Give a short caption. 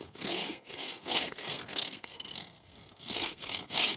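Hand saws cutting through a small log in steady back-and-forth strokes.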